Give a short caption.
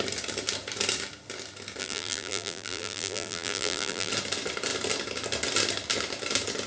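Corn kernels popping in a gas-heated popcorn machine kettle with a motorised stirrer.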